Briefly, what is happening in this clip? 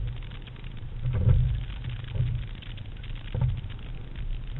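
Fluidesign single scull under way on short drill strokes: water running along the hull and wind rumbling on a boat-mounted camera's microphone.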